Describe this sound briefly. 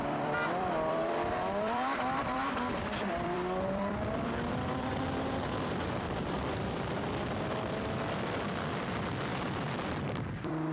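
Cars accelerating hard at full throttle in a street roll race, engines revving up and shifting, so the pitch climbs and drops back with each gear change, with a faint high whistle rising with the revs.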